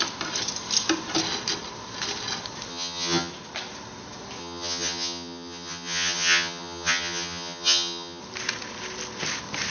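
A metal utensil clinking and scraping against a wire-mesh roasting rack and a flat griddle as a millet roti is lifted off the griddle and set on the rack over a gas flame: irregular light clicks and scrapes throughout.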